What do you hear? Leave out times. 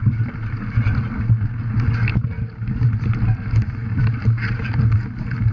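Bicycle riding fast over a forest trail: a constant low rumble of wind buffeting the camera microphone and tyres rolling over rough ground, with many small knocks and rattles from the bike.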